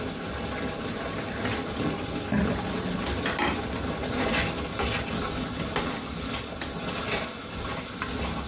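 Thick tomato-based stew bubbling at a simmer in a pot, stirred with a silicone slotted spatula that scrapes and taps against the pan. A couple of sharp knocks stand out about two and a half seconds in.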